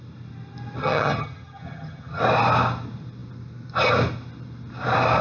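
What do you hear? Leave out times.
A person breathing faintly close to a microphone.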